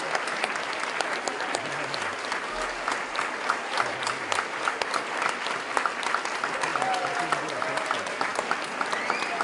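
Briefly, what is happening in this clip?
An audience applauding steadily, with voices calling out over the clapping.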